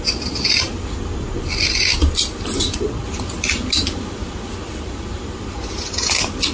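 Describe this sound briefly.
Small carving knife slicing thin chips off a wooden doll blank: faint, short crisp cuts in little clusters with quiet pauses between.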